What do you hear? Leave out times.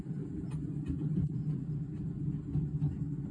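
Miniature railway train running along the track, a steady low rumble with occasional sharp clicks.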